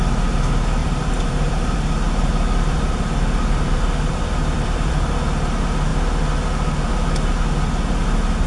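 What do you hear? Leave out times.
Jaguar X-Type's 3.0-litre V6 engine idling steadily at about 730 rpm, heard from inside the cabin.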